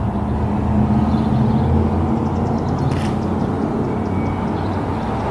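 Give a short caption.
Outdoor ambience of a steady low traffic rumble, with a few faint clicks and ticks.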